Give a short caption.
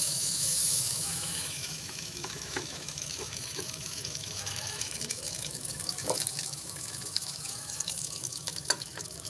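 Hot cooking oil sizzling and crackling in a pot on a gas stove, with many small pops.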